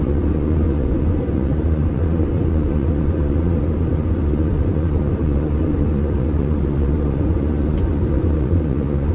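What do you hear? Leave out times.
Steady cabin noise inside an Airbus A320-216 on descent, heard from a window seat over the wing: the rumble of airflow and its CFM56 engines.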